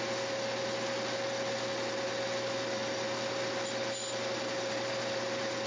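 Metal lathe running steadily with a constant whine, its tool taking a light finishing cut on an aluminium bar. About three and a half seconds in, faint brief scratches as a caliper is slipped over the spinning work to feel the diameter.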